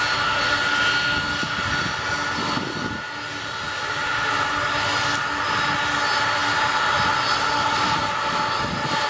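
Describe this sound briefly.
Boeing 747-400's four turbofan engines running at taxi power.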